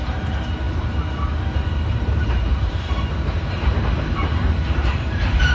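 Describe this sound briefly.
Cabin sound of a JNR 115-series DC electric train under way: a steady low rumble of the traction motors and running gear.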